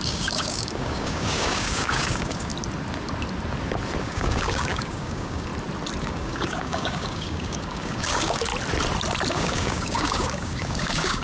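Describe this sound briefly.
Steady wash of moving creek water and wind on the microphone, with scattered splashes and knocks as a hooked trout is played in to the landing net.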